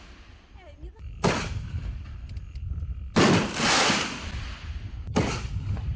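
4-inch aerial canister shells booming: three loud reports, about a second and a half, three and a half and five and a half seconds in. Each trails off in a long rumble, and the middle one is the loudest.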